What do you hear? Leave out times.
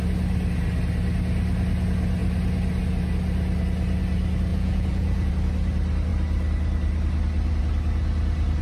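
1986 Ford F-150 engine idling steadily, just brought back to life after sitting for 15 years and running on old gas; it doesn't sound too bad.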